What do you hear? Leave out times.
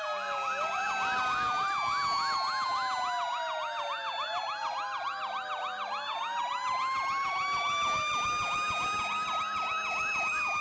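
Several fire trucks' sirens sounding at once, wailing and yelping with their pitches rising and falling across each other in a dense tangle.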